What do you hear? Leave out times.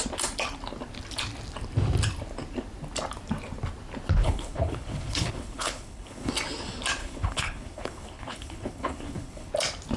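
A person chewing and biting beef bulalo meat and bone marrow close to the microphone: irregular wet clicks and smacks of mouth and teeth.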